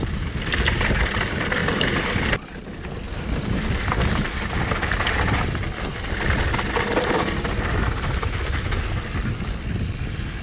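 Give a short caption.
Wind rushing over the camera microphone, with the tyres of a Specialized Stumpjumper mountain bike rolling fast over a dirt trail. Frequent short knocks and rattles come from the bike as it runs over bumps on the descent.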